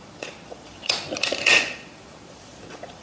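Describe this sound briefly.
Small hard-plastic Polly Pocket compact being handled: scattered clicks and clatters in several short clusters.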